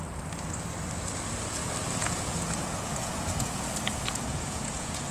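Chevrolet Caprice police sedan driving slowly past: a low, steady engine and tyre rumble that grows a little louder about halfway through, mixed with wind noise on the microphone and a few faint clicks.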